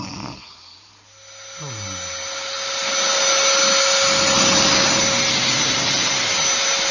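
A man snoring, then a vacuum cleaner starting up about one and a half seconds in and running steadily with a whine over a rush of air.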